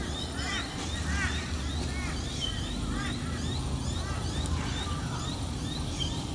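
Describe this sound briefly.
Wild birds chirping and calling, many short quick chirps scattered through, over a steady low rumble.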